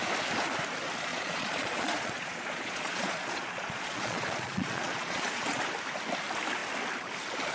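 Small waves lapping and splashing at a lake shore in the wind, a steady wash of water with many little splashes. A couple of low thumps of wind on the microphone.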